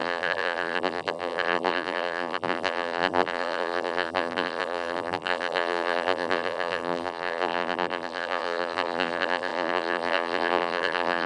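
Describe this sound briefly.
Plarail battery-powered toy train running along plastic track: a steady whirring of its small motor and gears with frequent short clicks.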